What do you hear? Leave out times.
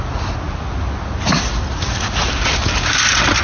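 French bulldog sniffing and snuffling close by.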